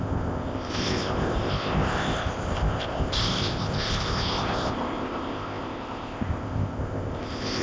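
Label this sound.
ocean waves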